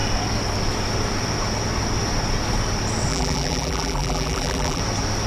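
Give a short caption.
Steady background ambience: a continuous high-pitched whine over a low hum.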